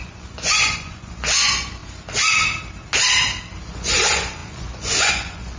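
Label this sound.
chisel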